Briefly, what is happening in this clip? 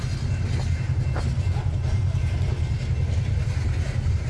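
Coal hopper cars of a freight train rolling past at trackside: a steady low rumble of wheels on rail with clickety-clack over the rail joints and a faint high squeal at times.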